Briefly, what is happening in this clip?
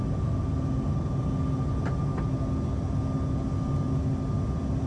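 Cabin noise of a Bombardier CRJ-900 climbing out just after takeoff, heard inside the cabin: its rear-mounted CF34 turbofans run at climb power as a steady loud rumble with a constant whine.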